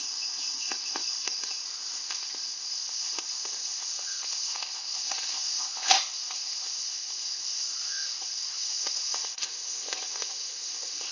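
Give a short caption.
Steady high-pitched drone of insects.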